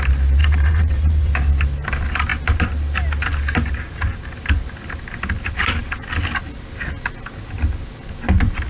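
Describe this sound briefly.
Scattered, irregular keystrokes and clacks on a GammaKay LK67 mechanical keyboard fitted with Feker Panda switches.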